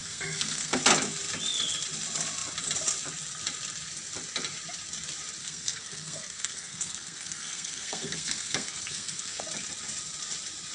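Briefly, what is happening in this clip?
Spiced cubes frying in oil in a metal kadai, sizzling steadily while a wooden spatula stirs and scrapes them against the pan.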